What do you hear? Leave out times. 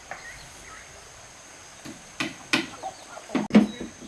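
Hammer blows on a wooden cupboard frame, driving nails.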